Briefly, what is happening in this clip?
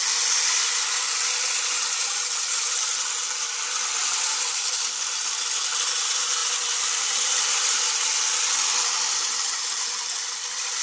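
Wooden rain disc being tilted in the hands.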